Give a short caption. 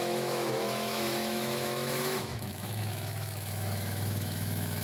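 Monster truck engine revving.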